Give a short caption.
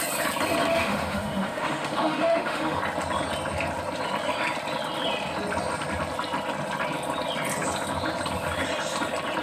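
A pan of thin fish curry gravy simmering and bubbling steadily, with a few light clicks and scrapes of a metal spatula stirring it.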